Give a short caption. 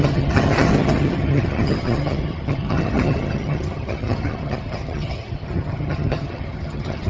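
JR West 227 series electric train pulling away over the rails.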